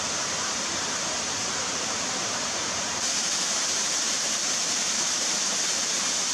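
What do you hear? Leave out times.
Waterfall cascading over rock tiers into pools: a steady rush of falling water.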